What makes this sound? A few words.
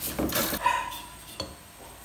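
brazing torch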